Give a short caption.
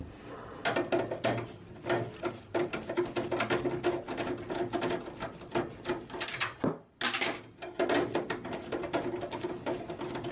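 Screwdriver backing out the two screws at the top of a desktop PC's front USB/SD card reader panel in its steel case.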